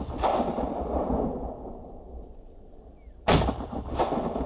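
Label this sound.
rifle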